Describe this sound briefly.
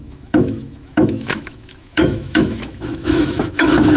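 Hand work on a bandsaw mill's metal parts.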